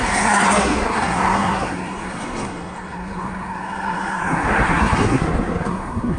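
Road traffic passing over the bridge: two swells of tyre and engine noise, one about half a second in and another around four and a half seconds in.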